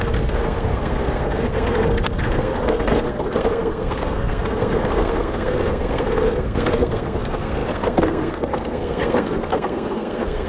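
Wind rushing over the camera microphone and mountain bike tyres rolling over a dirt trail during a fast descent, with scattered knocks and rattles from the bike hitting bumps.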